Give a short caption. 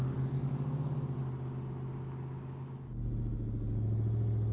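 Ram 1500 TRX pickup's supercharged V8 revving up and down in pitch as the truck is driven hard on dirt.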